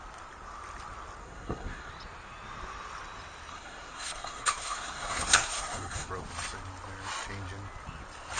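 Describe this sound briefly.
Shallow water sloshing and splashing in short, irregular bursts as a metal detector coil is swept through it and boots wade in the wash.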